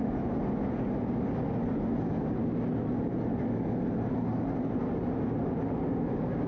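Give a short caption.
Vintage 1930s New York subway train running, heard from inside the car: a loud, steady rumble of wheels on the rails and running gear, with a steady low hum.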